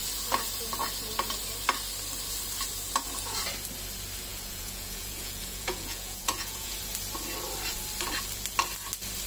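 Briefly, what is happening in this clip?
Chopped onions sizzling steadily in ghee and butter in a frying pan as they are sautéed toward golden, with a metal spatula scraping and clicking against the pan as they are stirred.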